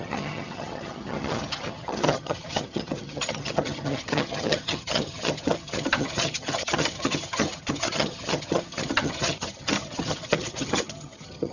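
Freshly landed wahoo thrashing on the fibreglass deck of the boat, its body and tail slapping in a rapid, irregular run of loud knocks that stops shortly before the end.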